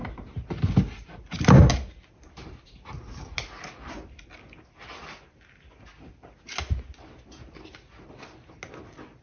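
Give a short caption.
A capuchin monkey rummaging in a toy bin and handling plastic toys.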